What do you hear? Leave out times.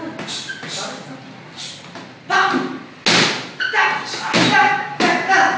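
Boxing gloves landing in sparring: flurries of sharp punch thuds, with short pauses between exchanges.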